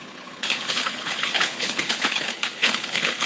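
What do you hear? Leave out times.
Schäffer 2445 mini loader's diesel engine idling steadily.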